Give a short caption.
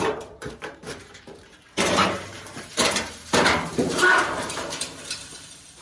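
Scaffolding parts being handled.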